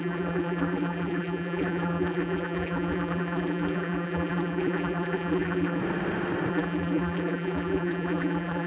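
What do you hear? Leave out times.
Engine and road noise heard inside a vehicle's cab while it cruises steadily along a highway: a constant drone with a steady low hum and no change in speed.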